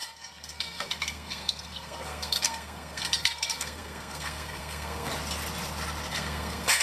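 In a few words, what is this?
plastic crates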